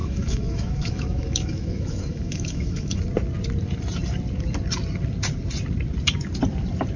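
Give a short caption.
People eating with chopsticks from small bowls: scattered light clicks of chopsticks against the bowls and chewing, over steady low background noise.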